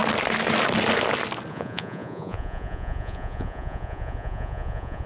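Car tyre rolling over a plastic tray of eggs: a rapid run of sharp cracks as the shells and tray break, lasting about a second and a half. About two seconds in, a car engine idling with a steady low hum takes over.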